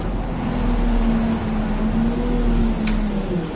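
Bus engine and road noise heard from inside the driver's cab while under way: a steady rumble with an engine note that rises slightly about half a second in and drops back near the end, and two brief clicks.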